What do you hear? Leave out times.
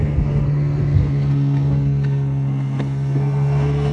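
Outboard motor running at a steady speed over a rush of wind and water.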